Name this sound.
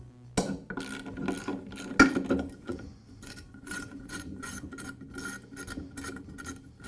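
ratchet wrench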